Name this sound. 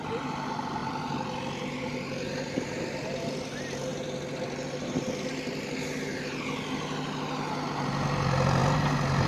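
vehicle engine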